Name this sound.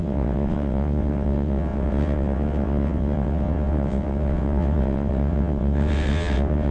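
pen writing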